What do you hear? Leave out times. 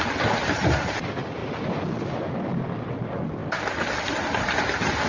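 Heavy hail pelting down: a dense, steady clatter of many small impacts on the ground and paving.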